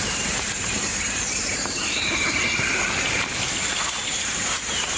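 Forest ambience: a steady high insect drone over a low background hiss. About halfway through comes one faint, drawn-out wavering animal call.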